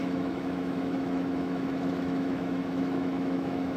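A steady machine hum holding one low pitch, with a light hiss over it and no change in level.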